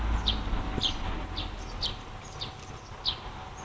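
A small bird calling over and over, a short high downward chirp about every half second. It is faint, over a low rumble that eases after the first second.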